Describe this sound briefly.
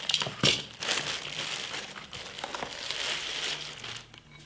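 Plastic bag wrapping crinkling and rustling in irregular bursts as a turntable platter is unwrapped, with some sharper tearing sounds.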